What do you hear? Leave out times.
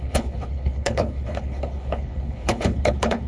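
A steady low mechanical hum with light clicks and taps from handling plastic water tubing and fittings.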